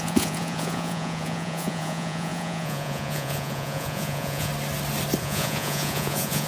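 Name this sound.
oven fan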